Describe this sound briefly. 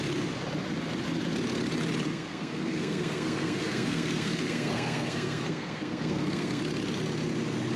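Motorcycle engine running loud and steady at an even pitch as the bike circles the vertical wooden wall of a wall of death.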